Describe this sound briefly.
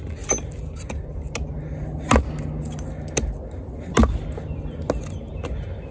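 Kobalt 14-inch camp axe with a hickory handle chopping into a thin branch lying on a stump.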